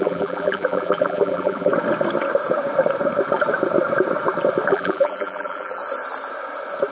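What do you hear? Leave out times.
Underwater sound through a camera housing.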